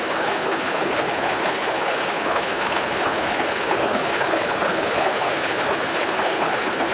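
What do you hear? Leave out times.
Steady rainfall, an even unbroken hiss of falling rain with no change in strength.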